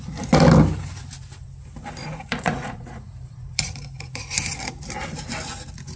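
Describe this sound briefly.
Steel saw chain clinking and rattling as it is handled and worked around a chainsaw guide bar on a wooden bench, with scattered small clicks and scrapes.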